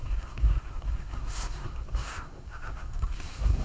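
Graphite pencil scratching faintly on a sheet of paper, with a few light taps as a plastic protractor is handled on the page.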